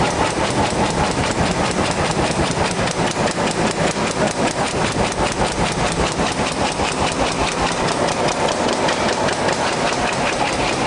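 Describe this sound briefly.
Automatic side-seal bag-making machine for polyethylene and polypropylene film, rated at 300 bags a minute, running at speed: a fast, even mechanical clatter over a steady hiss.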